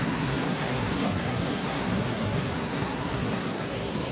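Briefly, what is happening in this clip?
Atlantic Ocean surf washing onto a sandy beach: a continuous rush of waves that slowly swells and eases.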